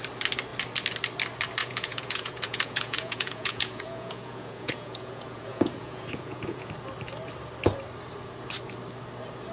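A Heidi Swapp mica spray bottle is shaken in a fast rattle of clicks for the first few seconds. It then gives a few single spritzes near the end, which spatter navy mica onto paper tags.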